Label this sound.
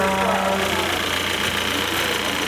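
car interior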